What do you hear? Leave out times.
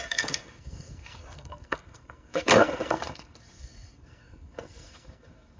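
Wooden dining chairs being smashed on a paved driveway, wood cracking and breaking.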